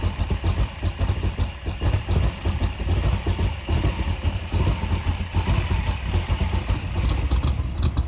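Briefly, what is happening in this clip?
Backdraft Cobra's 427 cubic-inch stroker V8 crate engine idling, a low rumble that pulses quickly and unevenly.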